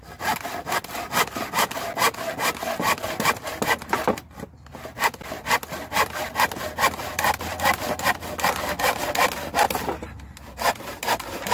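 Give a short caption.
Stanley hand saw cutting through a thick wooden board in fast, steady back-and-forth strokes.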